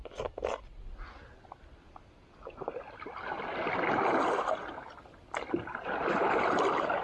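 Small plastic clicks and knocks as a Katadyn BeFree filter cap is handled. Then lake water gurgles into the BeFree soft flask as it is held under the surface, in two long rushes about three and six seconds in, each building up and then dying away.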